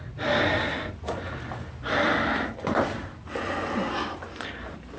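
A person breathing hard, with a hissing breath about every second and a half.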